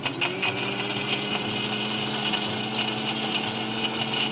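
Konka countertop blender switched on and running at full speed, blending yogurt, milk, dates and nuts. Its motor whine climbs quickly as it spins up, then holds steady, with scattered clicks throughout.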